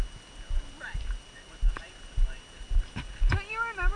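Hiker's footsteps on a gravel trail, a regular thump about twice a second, with a person's voice starting near the end.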